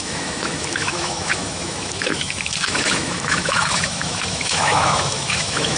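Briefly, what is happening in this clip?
Hands and feet squelching and sloshing in shallow mud and water.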